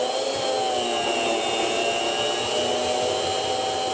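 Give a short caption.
Electric food slicer's motor and circular blade running continuously while slicing a loaf of bread, its whine wavering and dipping in pitch now and then as the blade cuts through the loaf.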